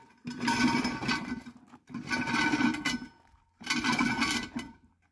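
Bare car frame rolled in four heaves across gravel, each push a burst of crunching gravel and rattling metal about a second long.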